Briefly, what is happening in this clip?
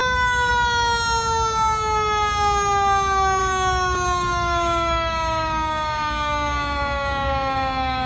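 Emergency vehicle siren sounding one long, sustained tone that slides slowly and steadily down in pitch, over a low rumble of traffic.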